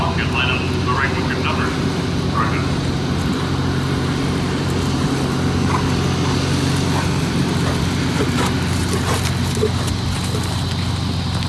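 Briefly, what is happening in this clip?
A low, steady motor hum, like an idling engine.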